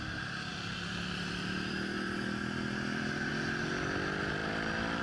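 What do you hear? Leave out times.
Suzuki GSR 600's inline-four engine pulling hard on track.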